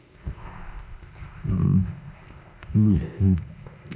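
A man's low grunts of effort: one about halfway through, then two short ones close together near the end.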